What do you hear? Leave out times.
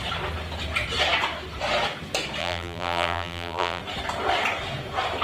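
Hands squeezing and stirring ground meal in water in a metal pot.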